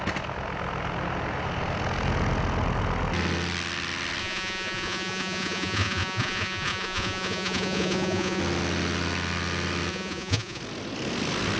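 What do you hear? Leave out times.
Paramotor's two-stroke engine and propeller running steadily.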